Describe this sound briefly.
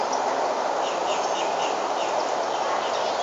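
Outdoor ambience.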